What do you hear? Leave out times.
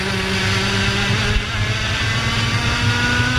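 IAME Leopard 125cc two-stroke kart engine at racing speed, heard from the driver's helmet.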